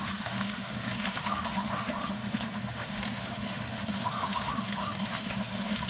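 Water at a rolling boil in a Grainfather electric brewing kettle, helped along by a 1,000-watt immersion heat stick: steady bubbling with many small crackles. A low steady hum runs under it.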